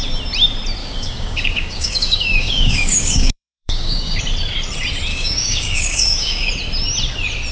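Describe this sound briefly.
Dawn chorus of many songbirds singing at once.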